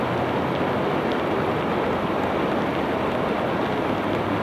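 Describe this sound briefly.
Steady rushing noise of a muddy river in flood flowing fast past a bridge and piled debris.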